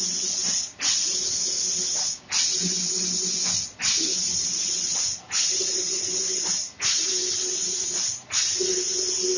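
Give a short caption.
Automatic cabinet-door spray-painting machine's spray gun hissing as it sprays the finish coat, switching on and off with each pass over the panel.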